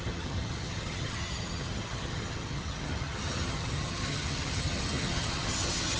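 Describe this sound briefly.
Long double-stack container freight train rolling past: a steady rumble of steel wheels on rail, with a thin high wheel squeal now and then as the cars take the curve.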